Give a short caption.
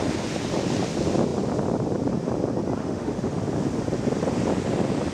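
Small sea waves breaking and washing up a sandy beach.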